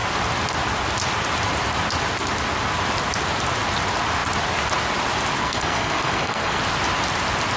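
Steady rain: an even hiss with single drops ticking sharply now and then.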